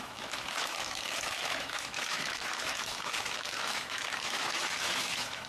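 Plastic anti-static bag crinkling and crackling continuously as a motherboard is slid out of it and the bag is pulled away.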